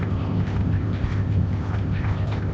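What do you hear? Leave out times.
Outdoor ambience: indistinct background voices over a steady low rumble, with a few faint ticks.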